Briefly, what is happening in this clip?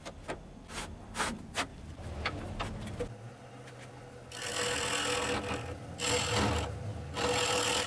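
A power drill drives screws through a metal lathe faceplate into a green log in several short bursts, each rising in pitch. Later a wood lathe runs steadily while a gouge cuts the spinning log.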